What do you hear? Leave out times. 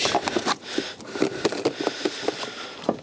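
Water sloshing and splashing inside a capped plastic cassette toilet waste tank as it is shaken about to rinse it out, with knocks from the tank.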